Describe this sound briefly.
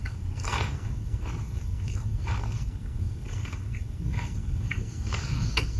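Close-up crunching and chewing of kettle-cooked potato chips in a person's mouth.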